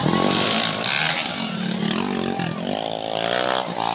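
Small motorcycle engine revving up and down in a race, its pitch rising and falling several times.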